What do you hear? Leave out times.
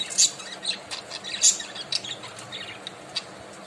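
A group of caged budgerigars chirping and squawking, with many short calls coming in quick irregular clusters, several birds at once.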